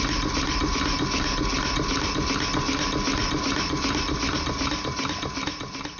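Stuart Models beam engine running at speed, a rapid, even beat of puffs and clicks from the cylinder and linkage. It fades out near the end and stops.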